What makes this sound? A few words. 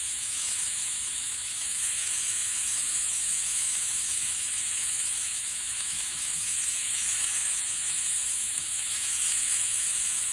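frying food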